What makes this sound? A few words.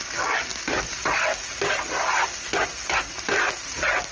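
frying food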